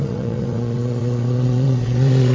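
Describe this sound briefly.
Sport motorcycle engines riding past through a hairpin.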